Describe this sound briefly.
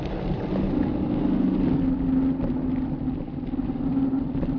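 Wind buffeting and rolling rumble on the microphone of a camera carried on a mountain bike being ridden hard, with a few light knocks and rattles.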